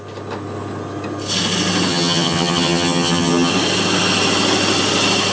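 Spindle sander's motor running with a steady hum; about a second in, a loud hiss joins it as the abrasive sleeve on the drum sands the walnut board's edge, holding steady until it cuts off.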